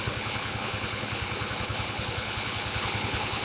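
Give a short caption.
Band saw mill running steadily, a constant high whine over a fast low throb of its drive.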